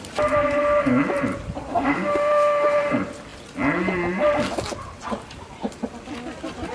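Livestock bleating: three calls, each about a second long, the last one quavering.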